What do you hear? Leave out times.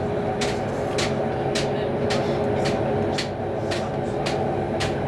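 Interior running noise of an Sm5 (Stadler FLIRT) electric commuter train at speed: a steady mix of motor hum and rolling rumble.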